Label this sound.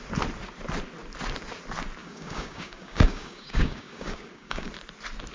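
footsteps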